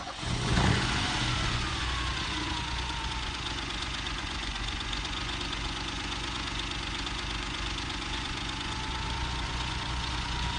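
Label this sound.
car engine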